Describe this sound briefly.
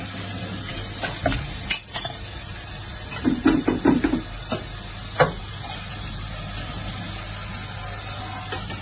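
A steady hiss with a few clatters of kitchenware, which cuts off suddenly.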